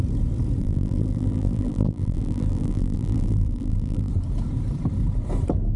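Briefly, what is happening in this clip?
Wind buffeting the microphone of a bike-mounted camera while riding: a loud, steady low rumble.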